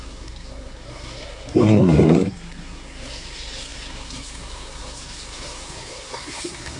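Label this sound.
wind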